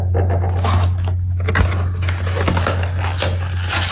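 Packaging being handled and opened by hand: rustling and crinkling, with a few sharp snaps or clicks near the end that are the loudest part.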